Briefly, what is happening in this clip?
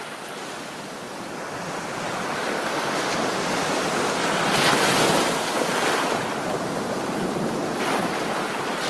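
Ocean surf.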